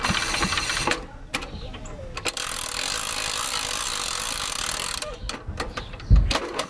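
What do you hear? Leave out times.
The recoil starter of an old Curtis push mower's small engine is pulled again and again, giving three bursts of rattling, ratcheting cranking noise. The engine does not settle into a run, which the owner suspects is water in the fuel after it sat outside all winter.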